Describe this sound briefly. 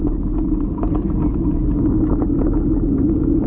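Steady rumble of a folding bike riding over paving stones, picked up through a bike-mounted camera, with small rattles throughout.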